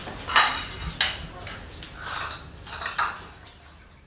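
A metal spoon clinking and scraping against a ceramic bowl, with about four sharp, ringing clinks.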